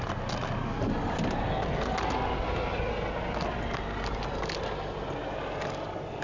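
Distant helicopter's low, steady rumble, slowly fading, with scattered sharp clicks over it.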